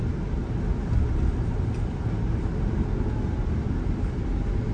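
Steady low road and tyre noise heard inside the cabin of an electric Tesla driving on a freeway.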